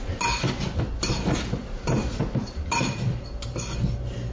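Metal spoon clinking and scraping against a mixing bowl while stirring cinnamon into a dry oat crumble mixture, with about seven sharp clinks at uneven intervals.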